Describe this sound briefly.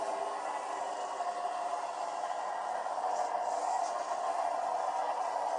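Simulated engine sound from the sound module of a 1:16 Bruder Dodge RAM RC pickup conversion, playing steadily through the model's small speaker as it drives, with little deep bass.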